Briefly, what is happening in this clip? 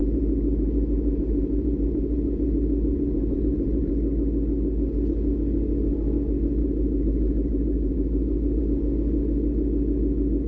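2016 Mustang GT's 5.0 V8 through a Corsa Xtreme catback exhaust, loud at the tailpipes: a steady idle.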